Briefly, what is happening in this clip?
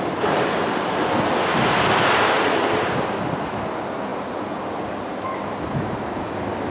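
Wind buffeting the microphone.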